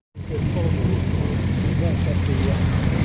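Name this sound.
car engine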